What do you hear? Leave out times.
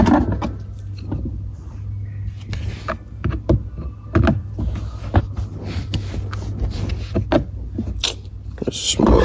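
Honda Civic Type R's plastic centre-console trim being pried loose with a pry tool: irregular clicks, scrapes and knocks as its clips are worked free, with several louder thunks spread through, all over a faint steady low hum.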